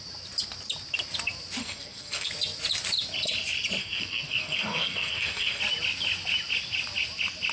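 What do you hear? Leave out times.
Outdoor insect chorus: a steady high drone throughout.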